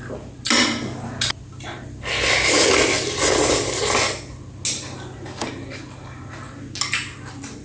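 A person eating bún bò Huế noodle soup close to the microphone: a long slurp of noodles about two to four seconds in, then quieter chewing, with a few sharp clicks of chopsticks against the glass bowl.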